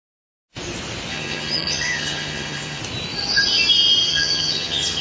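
Forest ambience: birds chirping and calling, short rising and falling whistles, over a steady hiss, starting suddenly about a second in.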